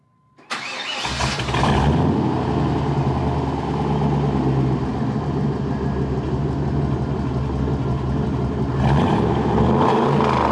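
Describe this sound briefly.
1998 GMC K3500's 454 (7.4L) big-block V8 starting through its new 3-inch mandrel-bent dual exhaust and mufflers.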